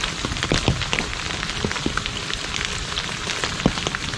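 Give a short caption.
Rain falling on puddles on a leaf-covered path.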